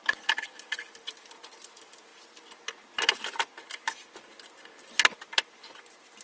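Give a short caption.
Plastic-roadbed HO-scale model railway track sections clicking and clattering as they are handled and snapped together, in scattered sharp clicks.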